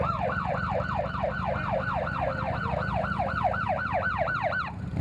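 Police motorcycle siren in yelp mode, a fast rising-and-falling wail about four times a second, which cuts off shortly before the end. Underneath, the motorcycle engines run at low speed with a steady hum.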